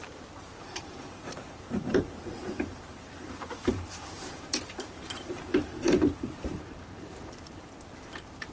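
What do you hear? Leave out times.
European badger foraging with its snout along a log, making irregular small clicks and rustles.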